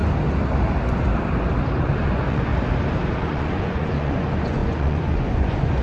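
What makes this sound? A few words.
ambient noise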